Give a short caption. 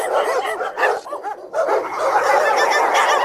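Dogs barking and yapping in a dense, frantic, continuous chorus.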